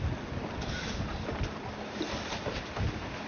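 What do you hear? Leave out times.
Wind buffeting the microphone over choppy water, with waves splashing around the dinghy hulls.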